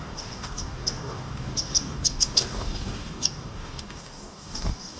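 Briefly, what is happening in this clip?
Short high bird chirps from small songbirds, scattered and frequent, over rustling.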